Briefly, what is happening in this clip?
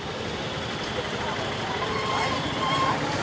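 Outdoor fair ambience: indistinct voices of people mixed with a steady background rumble of traffic.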